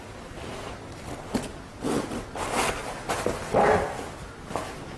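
Handling of a stroller's shoulder harness strap and padded strap cover: fabric rustling and small clicks, with one sharp knock a little under four seconds in.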